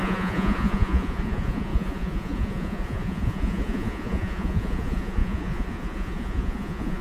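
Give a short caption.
Cars at highway speed heard from inside a moving car.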